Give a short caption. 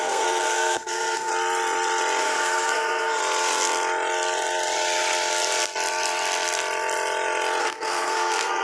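UM328 brushcutter engine running steadily at high speed while its 2.4 mm nylon line cuts grass down to the soil.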